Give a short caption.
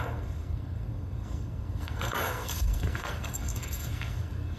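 Metal chain-link dog collar clinking and jangling in irregular bursts as a Rottweiler moves its head against a wooden floor while working at a toy.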